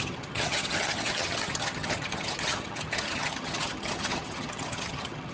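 Crinkling of a Funko Mystery Minis blind-box package being opened and handled: a dense run of small crackles that thins out toward the end.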